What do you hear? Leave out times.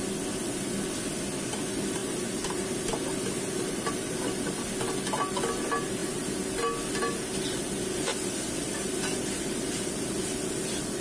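Diced vegetables and rice sizzling in a hot wok while a metal spatula stirs and scrapes through them, a steady frying hiss.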